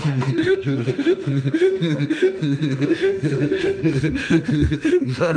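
Men laughing: a long run of short, rhythmic chuckles.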